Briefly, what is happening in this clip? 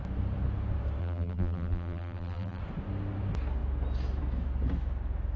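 Pickup truck engine running at low speed as the truck drives and backs up to a trailer.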